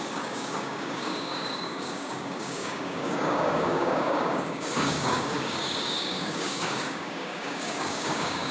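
Automatic textile screen-printing machine running: a steady mechanical clatter and rumble as its pallets move round, louder for a second or two in the middle, with a short high squeak every few seconds.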